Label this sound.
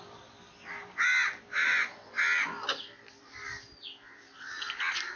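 crow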